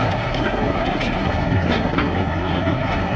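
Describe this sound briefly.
Caterpillar D9H crawler dozer working hard, its diesel engine under load while the steel tracks clank and squeal over rock.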